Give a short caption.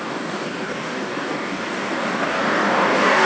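Pickup truck passing on the road.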